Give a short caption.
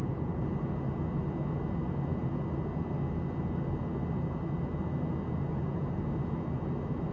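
Steady cabin noise of a Boeing 737-700 in flight, heard from a window seat beside the wing: a constant low rumble of airflow and its CFM56-7B turbofan engines, with a faint steady high whine over it.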